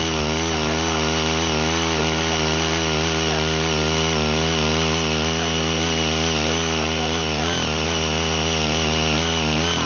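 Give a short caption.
Ching Yee CY80 mini rotary tiller's small engine running steadily under load as its tines churn the soil.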